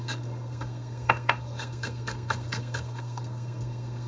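Chef's knife chopping ginger root on a wooden cutting board: irregular knocks of the blade striking the board, over a steady low hum.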